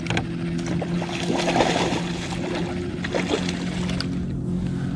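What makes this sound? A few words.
fish splashing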